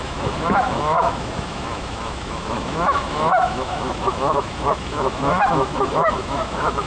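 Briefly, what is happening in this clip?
A flock of Canada geese honking.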